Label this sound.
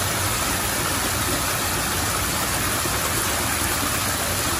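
stream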